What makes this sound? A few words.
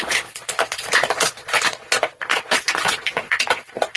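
plastic packaging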